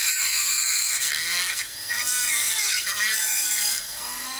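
Handheld rotary tool with a cut-off wheel whining at high speed as it cuts notches into a plastic truck grille; its pitch sags and climbs back as the wheel bites into the plastic. About four seconds in it eases to a quieter, steadier whine.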